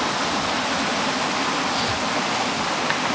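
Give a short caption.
Small forest stream flowing.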